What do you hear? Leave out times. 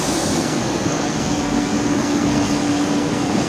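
Trains at a railway station.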